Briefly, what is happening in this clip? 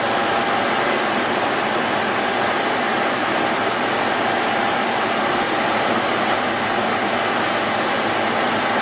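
Stanko 6T12 milling machine running with its face mill taking a 1 mm cut across cast-iron machine ways: a steady noise of the spindle drive and the cutter in the iron.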